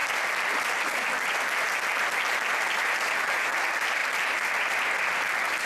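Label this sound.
applause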